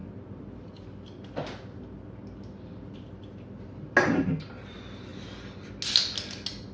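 An aluminium Coca-Cola can being opened: sharp clicks of the pull tab and a short fizzy burst in the last two seconds. A single loud thump comes about halfway through.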